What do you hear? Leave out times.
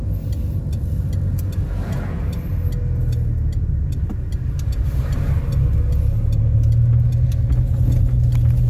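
A car's engine and road noise heard from inside the cabin while driving.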